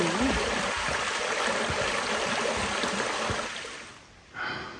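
Small rocky creek running over stones, a steady rush of water that fades out about four seconds in.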